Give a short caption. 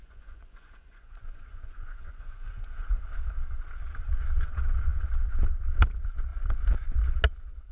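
Mountain bike rattling down a rough rocky trail, with heavy wind rumble on the microphone, sharp knocks as the bike hits rocks, and a steady high buzz.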